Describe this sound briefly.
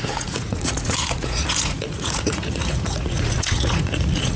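Crunchy biting and chewing of battered, deep-fried chicken, onion and peppers by two people: a dense, irregular run of crisp crunches.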